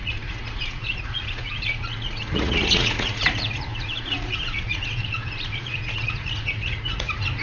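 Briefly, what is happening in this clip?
Many birds chirping in a dense, unbroken chatter over a steady low hum.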